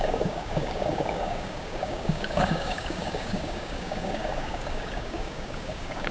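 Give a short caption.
Shallow sea water heard from underwater: muffled, uneven sloshing and gurgling that swells and fades, with a few brief knocks.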